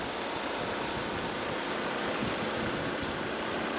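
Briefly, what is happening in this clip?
Wind rushing loudly over the microphone of a moving motorcycle, with the Hero XPulse 200 4V's single-cylinder engine running underneath at a steady speed.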